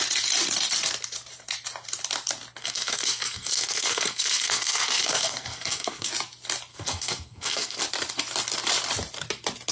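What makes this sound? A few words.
card pack wrapper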